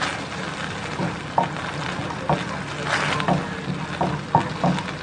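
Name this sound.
frying pan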